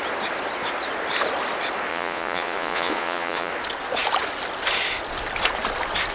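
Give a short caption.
Shallow river water running over stones, with intermittent splashes as a fish is rinsed and swished in the current.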